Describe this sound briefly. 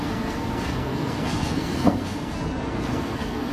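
Steady rumble of passing vehicles, with a few sharp knocks.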